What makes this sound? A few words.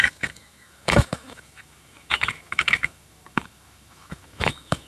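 crow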